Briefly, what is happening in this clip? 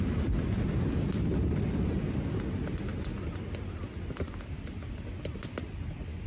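Wood fire crackling in a Solo Stove Campfire fire pit: irregular sharp pops and snaps, a few louder ones, over a low rumble that swells and fades.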